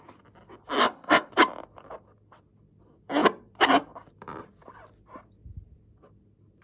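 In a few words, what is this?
balloon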